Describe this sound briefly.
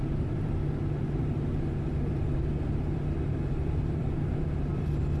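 Steady low rumble of a bus's engine and tyres heard from inside the cabin while it travels at an even speed, with a few faint clicks and rattles.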